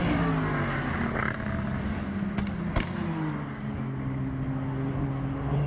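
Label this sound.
race car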